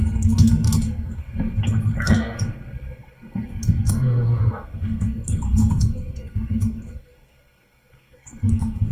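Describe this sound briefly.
Typing on a computer keyboard.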